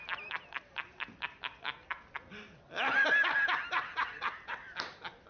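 A man laughing loudly and heartily in a rapid run of short bursts, about five a second. A bigger, higher burst of laughter comes about two and a half seconds in, then it tails off.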